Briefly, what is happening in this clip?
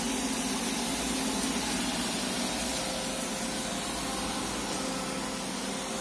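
iRobot Roomba e5 robot vacuum running steadily, a constant hum from its suction motor and brushes under an even hiss.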